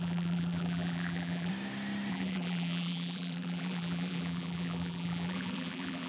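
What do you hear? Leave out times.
Case IH MX 200 limited pro stock pulling tractor's turbocharged diesel engine winding up under full load.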